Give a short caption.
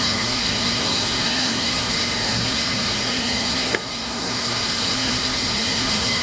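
Film laminating machine running steadily as printed sheets feed through its rollers: a continuous mechanical noise with a steady low hum and a high whine.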